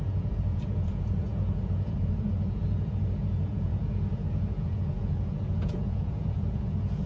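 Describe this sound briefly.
Electric train heard from inside the driver's cab: a steady low rumble and hum, with scattered sharp clicks and knocks.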